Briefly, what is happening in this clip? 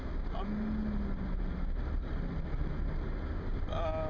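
Car interior noise while driving: a steady low engine hum under road and wind noise, heard from inside the cabin.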